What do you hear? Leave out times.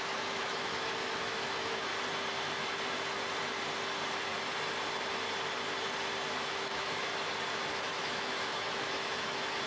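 CNC router spindle running steadily as its bit carves lettering into a board, together with a dust-extraction vacuum: an even, unbroken whine and hiss with a few fixed tones.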